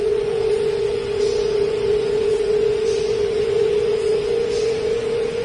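Candy production line machinery running: a steady hum with a strong constant tone, and a faint hiss pulsing a little more than once a second.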